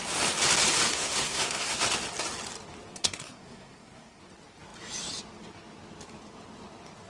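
A hard-boiled egg's shell being cracked and rubbed by hand: dense crackling for about two and a half seconds, then a single sharp click and a brief rustle.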